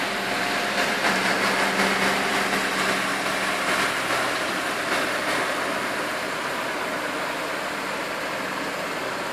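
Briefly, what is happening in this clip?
Bitumen sprayer truck running steadily as its rear spray bar sprays hot bitumen onto the road: a broad hiss over a steady engine and pump drone.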